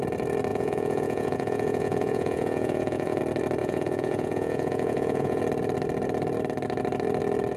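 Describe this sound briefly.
Suzuki outboard motor running steadily at idle out of the water, fed by a garden hose on its leg for cooling.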